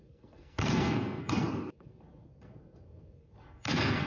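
Volleyball spiked hard by hand: a sharp echoing smack, then the ball slamming onto the wooden gym floor less than a second later. A second spike cracks out near the end.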